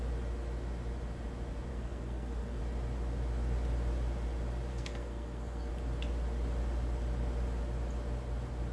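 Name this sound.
screw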